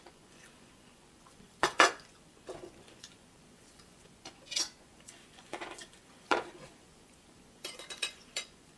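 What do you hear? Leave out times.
Metal forks clinking and scraping against ceramic dinner plates in short, scattered knocks, a few of them louder, over a quiet room.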